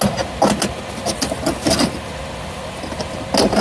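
Metal binder clips with magnets glued on clicking and clinking as they are set against the metal edge of a minivan's ceiling, with the fabric curtain rustling. Several separate sharp clicks in the first two seconds, and a quick cluster of clicks and rustling near the end.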